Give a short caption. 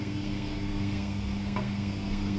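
Privileg Classic 30612 front-loading washing machine in its main wash: the drum motor hums steadily while the drum turns the sudsy load, with water sloshing and a few faint ticks.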